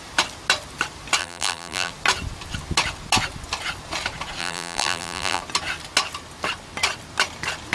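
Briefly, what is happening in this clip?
A utensil stirring and scrambling eggs in a thick pan, clicking and scraping against the pan in irregular strokes.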